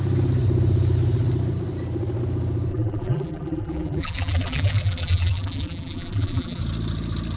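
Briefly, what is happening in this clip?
Volga-based race car's engine running, its revs rising and falling as it drives.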